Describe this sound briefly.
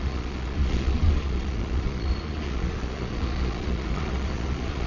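Steady low rumble of a commuter train in motion, heard from inside the passenger car.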